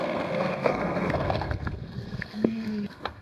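Skateboard wheels rolling on concrete, a steady grinding rumble that fades out about one and a half seconds in. A short low hum and a couple of sharp knocks follow near the end.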